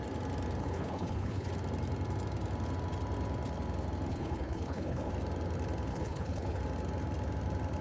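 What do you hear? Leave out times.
EMD diesel freight locomotive engines running as a grain train moves past.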